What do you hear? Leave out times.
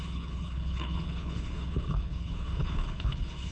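Steady low drone of a fishing boat's onboard engine running.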